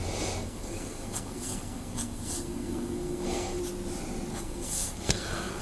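Felt-tip fineliner pen drawing short strokes on paper: a string of faint, brief scratches at irregular intervals.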